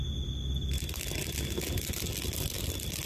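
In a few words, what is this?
crickets, crackling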